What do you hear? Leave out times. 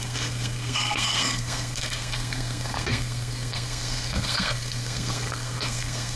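Scattered small clicks and scrapes of a hand tool working on the tractor's hydraulic pump fittings, over a steady low hum.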